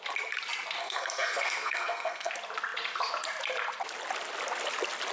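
Water drops falling into a still pool: an irregular scatter of small plinks and ticks over a soft trickling hiss.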